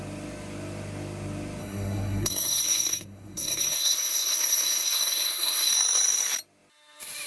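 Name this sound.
bench grinder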